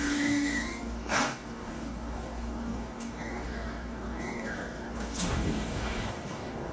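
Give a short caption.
Inside an E127 series electric train running.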